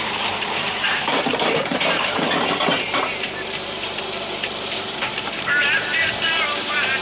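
Food sizzling in a frying pan, with a few knocks of the pan and utensils about one and two and a half seconds in.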